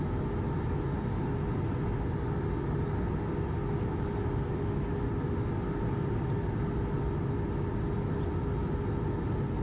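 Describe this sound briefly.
Steady engine and rushing-air noise inside a jet airliner's cabin at cruise, beside a wing-mounted turbofan engine, with a constant hum running through it.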